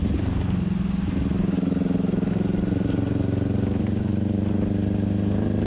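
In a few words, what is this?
motorcycle engine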